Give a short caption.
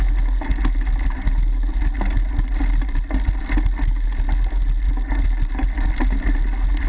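Mountain bike rolling fast over a dirt trail.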